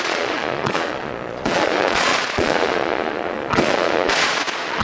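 Pyro Austria 'Black Mamba' fireworks cake firing its shots. Sharp reports come about once a second, each followed by a long hiss as the burst's sparks burn out.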